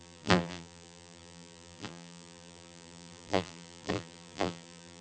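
A dull thud about half a second in, then from about halfway a steady run of footsteps, about two a second, over a constant low hum.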